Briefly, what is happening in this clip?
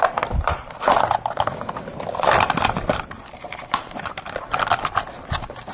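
Clear plastic blister pack of a toy car crinkling and tearing as it is peeled open by hand, in an irregular run of crackles and rips.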